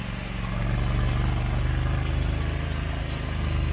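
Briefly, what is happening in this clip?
Argo 6x6 amphibious ATV engine running steadily under way.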